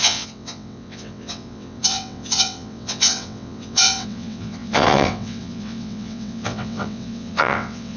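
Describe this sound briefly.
Scattered knife and utensil taps on a wooden cutting board come first.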